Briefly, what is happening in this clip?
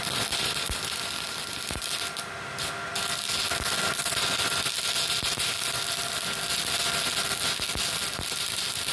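Stick-welding arc powered by a MultiPro Solid 125 A-ST IGBT inverter welder: steady crackling and sizzling with frequent sharp pops.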